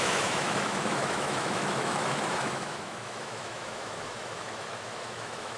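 Caerfanell River water rushing steadily over its cascades, a constant rush that drops noticeably in level about three seconds in.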